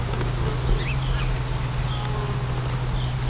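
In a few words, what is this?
bird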